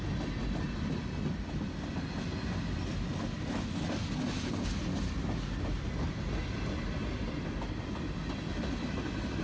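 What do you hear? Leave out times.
Freight train of open-top hopper and gondola cars rolling past close by: a steady rumble of steel wheels on rail, with clicks and clatter as the wheels cross rail joints.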